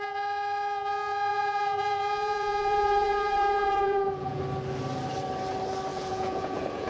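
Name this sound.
train horn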